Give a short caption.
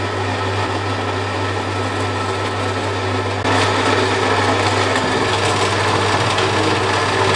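Vertical bandsaw cutting through 15 mm thick aluminium plate: a steady motor hum with the blade rasping through the metal.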